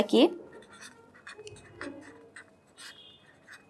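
A woman's voice finishes a sentence in the first half second, then a pen scratches on paper in faint, short, irregular strokes as words are written by hand.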